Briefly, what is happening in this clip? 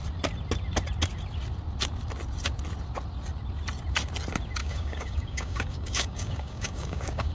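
Sharp chopping strikes of a hand tool cutting through tree roots and soil while digging out an evergreen's root ball.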